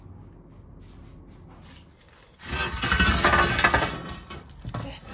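Dishes and utensils being handled: light scattered clinks and taps, then a louder scraping rub lasting about a second and a half about halfway through.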